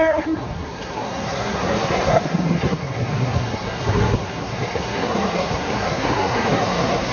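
Mumbai suburban EMU local train giving a short horn blast as it approaches, then running fast past the platform with a steady rush of wheels and air as the coaches go by.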